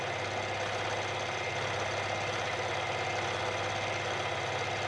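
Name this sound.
milling machine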